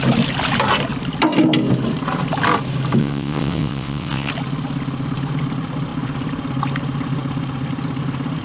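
Boat's outboard motor idling steadily, with water splashing and sloshing around a landing net held in the lake during the first few seconds.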